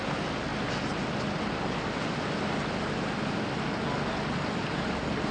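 A motor boat under way: steady low engine hum with the wash of water.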